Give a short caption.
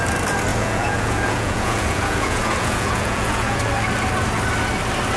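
Miniature ride train rolling along its track: a steady low rumble and hum from the cars and running gear.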